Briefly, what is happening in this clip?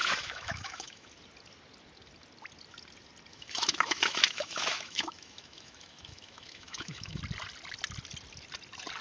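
Shallow muddy pond water trickling and splashing.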